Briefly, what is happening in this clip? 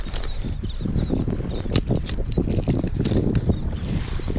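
Steady wind and water rumble on an outdoor camera microphone, with frequent short knocks and clicks from hands handling a fish and gear on a plastic kayak deck.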